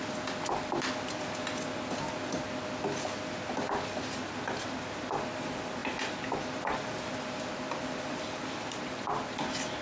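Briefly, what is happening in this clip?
Wooden spoon stirring thick peanut sauce in a stainless steel saucepan: faint.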